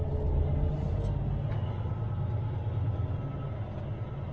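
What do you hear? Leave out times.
Semi truck's diesel engine running low and steady, heard from inside the cab while the truck moves slowly.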